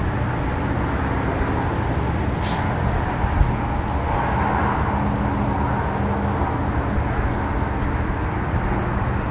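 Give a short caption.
Bats chattering in their roost: faint, rapid, high-pitched squeaks repeating over a steady low background hum.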